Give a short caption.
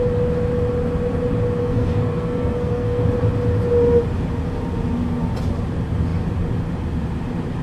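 Duewag R1.1 tram running between stops, heard from inside the passenger compartment: a steady low rumble from the wheels and running gear.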